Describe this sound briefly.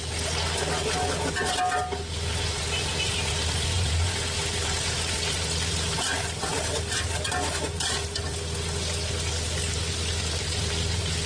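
Sliced onions frying in oil in an aluminium pot, sizzling steadily while a metal slotted spoon stirs them, with scrapes and clicks of the spoon against the pot.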